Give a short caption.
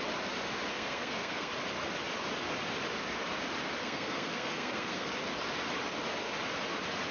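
Steady rushing of running creek water in rainforest, even and unbroken.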